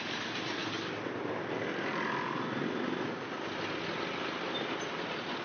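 Steady city street background noise: faint, even traffic rumble and hubbub with no distinct events.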